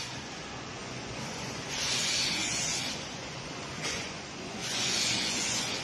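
Cordless electric fabric scissors cutting through thick ribbed fabric in about four short noisy bursts of up to a second each, over a steady background hiss.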